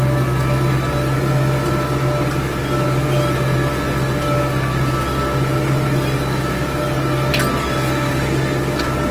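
Tractor engine running steadily under load while pulling a disc harrow across the field, with one short click about seven and a half seconds in.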